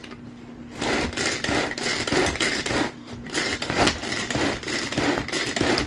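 Tupperware pull-cord chopper pulled again and again, its blades whirring through vegetables inside the container. It makes a rasping whirr that pulses about twice a second, starting about a second in.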